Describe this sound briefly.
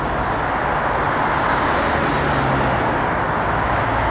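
Jet engine noise of a departing Boeing 787-10 at takeoff power: a steady roar with a low rumble.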